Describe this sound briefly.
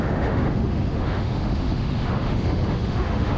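Wind buffeting the camera microphone: a loud, steady low rumble that swells and eases in gusts.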